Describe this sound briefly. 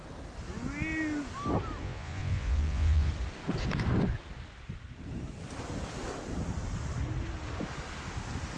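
Small surf breaking and washing up a sandy beach, swelling louder now and then, with wind buffeting the microphone.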